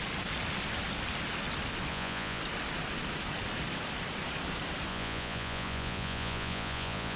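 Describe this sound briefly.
Shallow stream running over a stony bed, a steady even rush of water.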